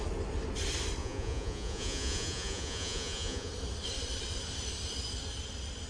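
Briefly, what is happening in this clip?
Amtrak passenger train of bi-level Superliner cars and a rear private car rolling past on a curve, a steady low rumble of wheels on rail.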